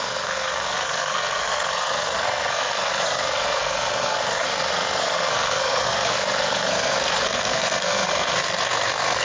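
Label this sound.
tiller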